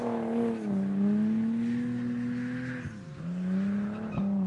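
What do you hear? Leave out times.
Engine-swapped Nissan Silvia S14 drifting: its engine revs climb and fall again and again, often held at one high pitch for a while.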